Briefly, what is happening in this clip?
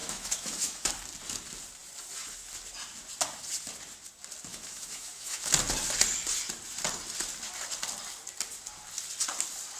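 Grappling on training mats: bodies and hands scuffling.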